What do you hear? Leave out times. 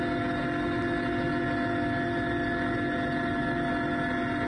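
Helicopter engine and rotor running steadily, heard from inside the cabin at the open door: a loud, even drone with a constant whine.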